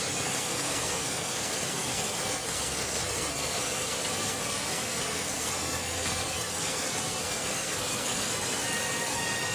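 Coffee milling machine running with a loud, steady, rushing whir.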